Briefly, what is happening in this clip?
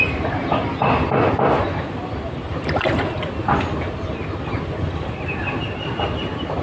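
Small birds chirping and trilling in short repeated runs over faint outdoor ambience, with a few brief sharp sounds scattered through.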